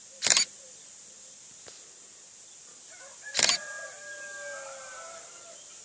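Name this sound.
camera shutter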